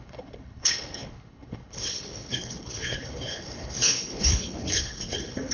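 A steel spatula stirring and scraping in a dark-coated kadhai, mixing turmeric into a chilli-garlic oil tempering. A single sharp click comes about a second in, then from about two seconds in there are repeated scraping strokes against the pan.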